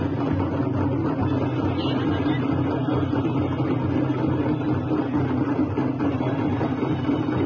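A Nashik dhol troupe drumming together on large barrel drums: a loud, dense, continuous rumble with no separate beats standing out.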